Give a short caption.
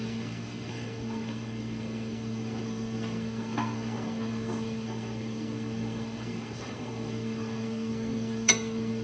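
Steady low electrical hum of kitchen equipment, with a few light taps and clicks of a spoon and knife on a plastic cutting board as ravioli filling is set out on a fresh pasta sheet.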